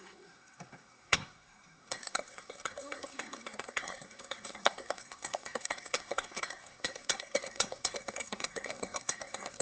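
A metal mixer beater stirred by hand in a glass bowl of egg whites and sugar, clinking rapidly and steadily against the glass, after a single knock about a second in. The mixture is being warmed over a double boiler to 55 °C for meringue.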